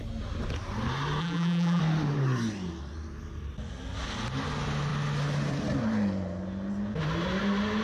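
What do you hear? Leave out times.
Cars pulling away hard one after another, a Subaru Impreza first: the engines are revved up, with the revs climbing, holding and dropping again several times.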